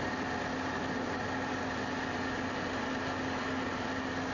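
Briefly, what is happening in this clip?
Electroplating line machinery running: a steady mechanical hum with a low tone and a higher steady whine from the hoist and barrel-drive motors.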